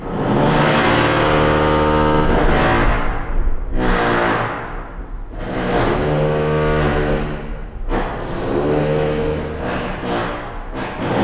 Sound effects > Other mechanisms, engines, machines
Hammer drills
The sounds of renovation in a large hangar Tascam DR100 Mk3 and Built-in UNI microphones I wasn't prepared for the recording and didn't have any windshields for the microphones, which is why there are some slight gusts of wind. I hadn't planned on recording, and I just happened to have the recorder with me.